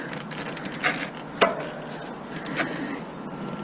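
Bicycle rear freewheel ticking as the rear wheel is spun by hand: a quick, even run of light clicks in the first second, then a few scattered clicks and knocks as the bike is handled.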